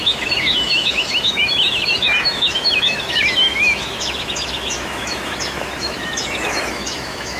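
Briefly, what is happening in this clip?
A chorus of small songbirds singing, full of quick chirps and trills, with a louder run of sharp, rapid notes.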